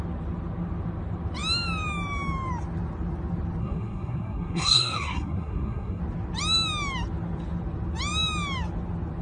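Kitten meowing four times, each call rising and then falling in pitch. The first meow is the longest, about a second, and the next three are shorter. A steady background noise runs underneath.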